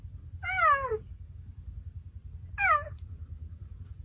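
Cheetah giving two high, mewing calls that fall in pitch: a longer one about half a second in and a shorter one near the three-second mark, over a low steady rumble.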